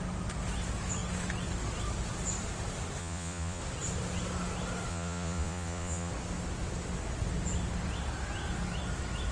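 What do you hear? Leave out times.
Birds and insects calling.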